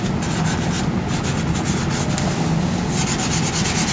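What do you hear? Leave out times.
Soft pastel stick rubbed across paper in quick, repeated scratchy strokes.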